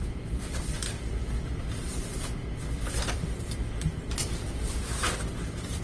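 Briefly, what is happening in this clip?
Sheets of paper rustling and flapping as a stack is leafed through and shuffled, in short scattered rustles over a low steady hum.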